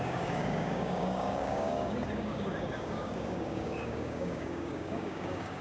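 Race escort motor vehicles passing with a road-race peloton: a steady engine hum, with an engine note rising slightly over the first couple of seconds.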